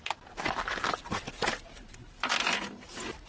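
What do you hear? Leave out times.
Metal mower blade parts being handled and fitted: scattered clinks and taps of the steel blade carrier disc, blade and bolts.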